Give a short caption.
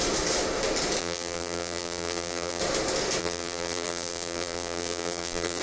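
Stick-welding arc from a Daniu MINI MMA-200 inverter welder: a steady crackle and sizzle as the electrode burns a vertical-up bead on 2 mm steel plate.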